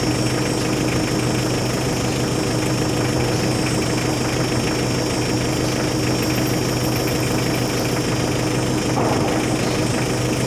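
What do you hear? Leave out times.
A motor running steadily with a low, even hum, under a steady high-pitched tone.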